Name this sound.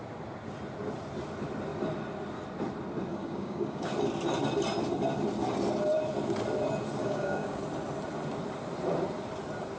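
bus engine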